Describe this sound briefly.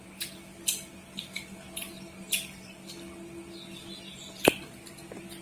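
A child eating sugar-coated candies: a run of irregular sharp crunching clicks.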